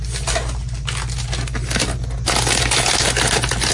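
Crinkly plastic blind bag being handled and pulled open, a dense crackling that starts about two and a half seconds in after only faint rustling.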